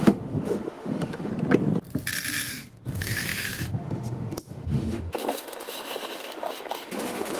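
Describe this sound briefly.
Snack packaging handled in quick succession: plastic wrappers crinkling and boxes scraping and tapping on a countertop.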